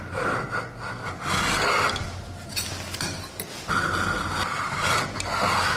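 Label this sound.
height gauge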